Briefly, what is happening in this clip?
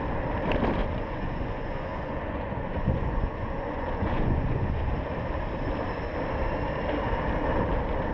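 Steady wind and road noise from an electric scooter riding along a street at speed, with a faint steady whine underneath.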